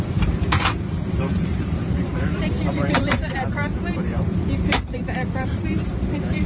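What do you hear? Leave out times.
Steady low rumble of an airliner cabin, with indistinct voices of passengers and crew and a few short knocks.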